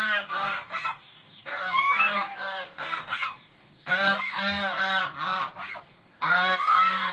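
A flock of waterfowl honking: rapid, pitched honks in four bursts of about a second and a half each, with short quiet gaps between them.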